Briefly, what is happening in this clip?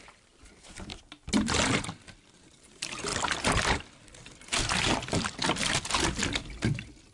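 Water sloshing inside a plastic bottle.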